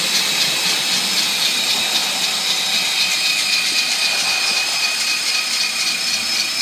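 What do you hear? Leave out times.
Zip Dee Relax 12-volt power awning's electric motor running steadily as the awning extends and its arms lift, a steady motor whine.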